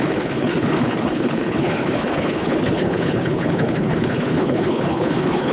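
Several vintage Czech two-stroke motorcycles and a ČZ Čezeta scooter riding slowly past at low revs, their engines blending into one steady mixed engine sound.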